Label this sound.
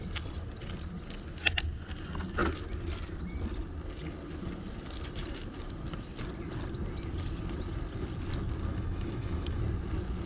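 dog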